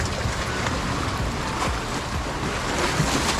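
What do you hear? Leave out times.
Sea waves washing against concrete breakwater blocks, with wind rumbling on the microphone.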